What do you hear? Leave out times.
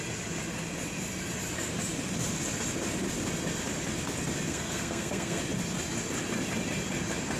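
Empty coal gondolas of a CSX freight train rolling past.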